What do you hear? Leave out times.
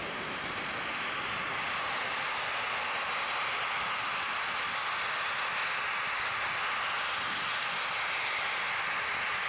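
Jet engines of taxiing airliners, a McDonnell Douglas MD-11F freighter and a rear-engined regional jet close by, running at taxi power.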